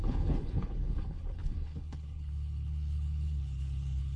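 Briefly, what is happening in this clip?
Car crash aftermath heard from inside the cabin.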